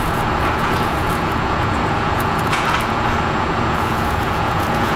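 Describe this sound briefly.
Steady background hum and rush, even throughout.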